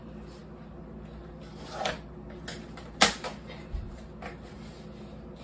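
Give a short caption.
Plastic cling film pulled from its box and handled over a metal mixing bowl.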